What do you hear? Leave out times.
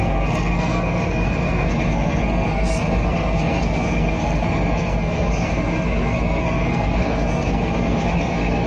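Steady drone of a tour boat's engine running under way, heard from its deck.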